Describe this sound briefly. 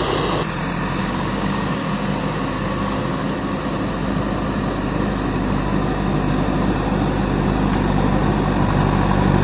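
JCB 3DX backhoe loader's diesel engine running steadily as the machine works over a soil pile.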